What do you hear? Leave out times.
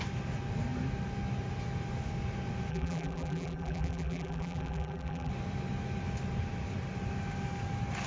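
Steady drone of a parked airliner's cabin ventilation, a low rumble with a thin steady whine on top, broken by a few light clicks.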